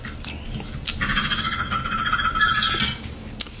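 Metal fork scraping and clinking against a plate for about two seconds, with a few light taps before and after.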